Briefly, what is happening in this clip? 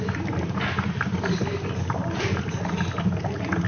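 HHO electrolysis cell bubbling and gurgling steadily as it makes gas at full output, with dense irregular crackling and popping over a steady low hum.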